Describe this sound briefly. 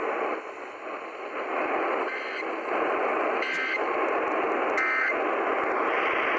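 AM radio static and hiss.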